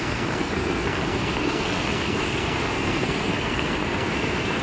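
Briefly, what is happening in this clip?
Steady rushing of a mountain river in flood, a torrent of muddy water running high after heavy rain.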